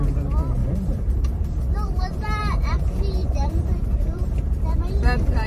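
Steady low rumble of a car driving, heard from inside the cabin, with people talking over it now and then.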